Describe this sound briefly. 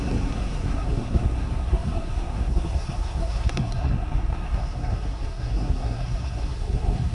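Wind buffeting and road rumble on a bicycle-mounted action camera while a road bike rides at speed.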